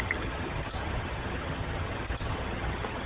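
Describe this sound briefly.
Sparse clicks of a computer mouse and keyboard in use, about ten single clicks spread irregularly, over a faint low hum.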